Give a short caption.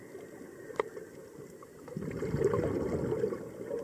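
A scuba diver breathing through a regulator underwater.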